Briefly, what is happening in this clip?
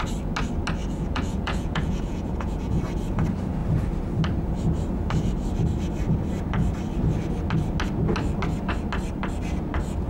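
Chalk writing on a blackboard: faint, irregular taps and short scratches of the chalk strokes, over a low steady room hum.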